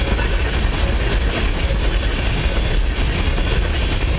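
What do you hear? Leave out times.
Empty crude oil tank cars of a freight train rolling over a level crossing, a loud steady rumble of wheels on rail.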